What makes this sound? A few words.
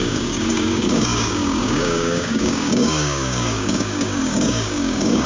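dirt bike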